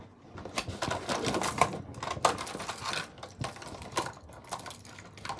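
Makeup items clicking and rattling as someone rummages through them by hand: irregular clicks and rustles, busiest in the middle.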